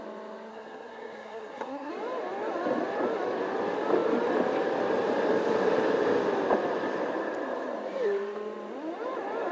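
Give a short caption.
Road noise inside a moving car with a side window open, a heavy low rumble from the car driving.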